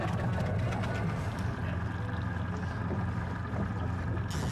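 Boat's outboard motor running steadily at trolling speed, a low even hum under wind and water hiss; the hiss turns brighter about four and a half seconds in.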